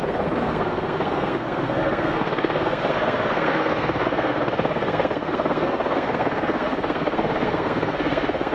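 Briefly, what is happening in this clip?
Mitsubishi UH-60J rescue helicopter (a Japanese Black Hawk with twin turboshaft engines), its rotors beating loudly and steadily.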